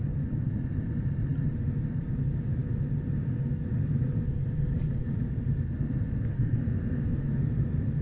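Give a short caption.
Jet airliner cabin noise in flight: a steady low rumble of engines and airflow, with a faint steady hum over it.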